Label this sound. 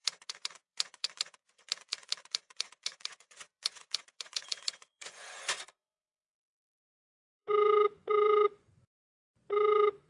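typewriter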